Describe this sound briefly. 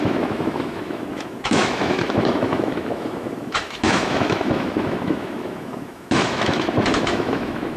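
Aerial firework shells bursting.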